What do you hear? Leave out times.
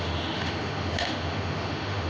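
Metal spoon clinking and tapping against a plate and bowl while minced chicken filling is scooped out, about a dozen sharp irregular taps over a steady background hiss.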